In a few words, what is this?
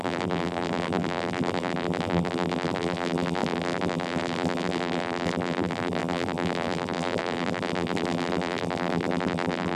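wind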